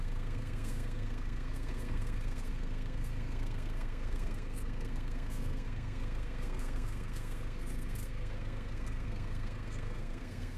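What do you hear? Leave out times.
Engine and road noise heard inside a marshrutka minibus moving slowly in traffic.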